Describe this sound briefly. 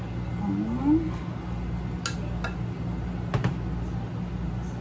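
Clinks and knocks of a serving spoon and a small bowl against a mixing bowl while ground pork filling is mixed.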